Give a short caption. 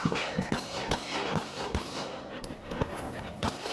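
Handgun fired in rapid succession, mostly in quick pairs of shots, with short pauses between groups.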